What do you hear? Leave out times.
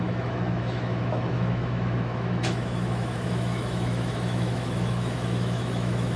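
Steady low hum of a rolled-ice-cream machine's refrigerated cold plate running, with a few faint light clicks.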